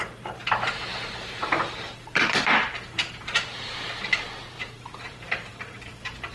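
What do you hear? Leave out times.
Scattered small metallic clicks of a Phillips screwdriver turning a screw out of a PC case's expansion-slot bracket.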